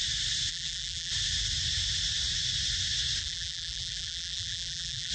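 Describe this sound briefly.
Steady, unbroken high-pitched drone of a forest insect chorus, such as cicadas and crickets, holding the same level throughout, with a faint low rumble underneath.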